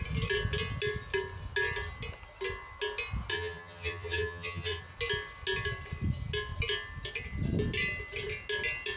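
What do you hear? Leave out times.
Cowbells on grazing cattle clanking irregularly and almost without pause, several bells of different pitches. Gusts of wind rumble on the microphone.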